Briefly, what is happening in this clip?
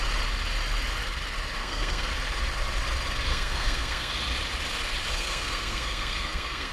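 Go-kart engine running at speed.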